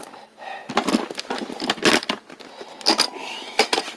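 Small hard objects being handled and rummaged through in a box: light rattles and a few sharp clicks about a second apart.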